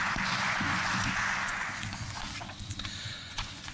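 Scattered applause from a small audience of about thirty, thinning out and fading over the first two seconds, with only a few isolated claps or taps after that.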